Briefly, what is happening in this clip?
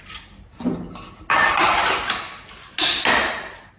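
Handling and assembly noise from an MP155 12-gauge semi-automatic shotgun: separate metal and polymer clicks, knocks and short scraping slides as its parts are fitted together and the gun is set down on a wooden table. A few sharp knocks stand out, with quiet gaps between.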